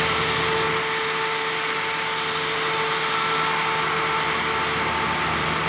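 High-reach demolition excavator running steadily: a continuous engine drone with a few high, steady whining tones over it.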